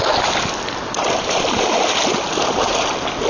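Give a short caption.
Shallow river water sloshing and splashing unevenly over a steady stream sound.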